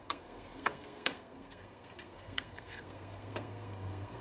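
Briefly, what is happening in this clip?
Irregular small clicks and taps of a laptop hard drive and its mounting parts being handled and fitted into an opened MacBook Pro case, over a faint steady hum.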